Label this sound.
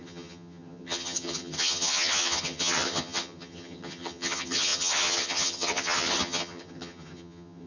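foil wrapper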